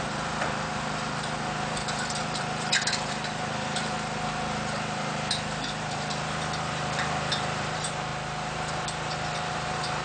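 An engine running steadily at an even idle, with a scattering of light clicks and taps on top, the dog's claws and feet on the aluminium ladder's rungs.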